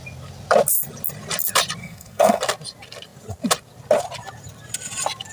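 Irregular knocks and clatters, about ten, from a metal pipe mast and its wire-grid parabolic antenna being handled and lifted, the loudest in the first two seconds.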